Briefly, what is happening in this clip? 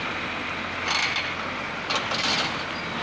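Wheel loader's diesel engine running steadily as it tows a broken-down dump truck on a rigid tow bar.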